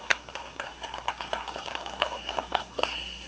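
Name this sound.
applause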